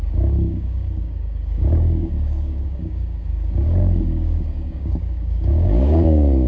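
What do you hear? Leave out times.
Mazda 6 with an aftermarket cat-back exhaust, parked and free-revving from idle. First a string of short blips to about 2,000 rpm.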